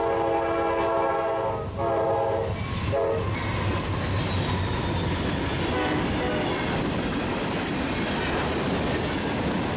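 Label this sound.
freight train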